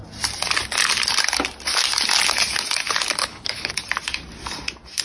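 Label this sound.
plastic wrapper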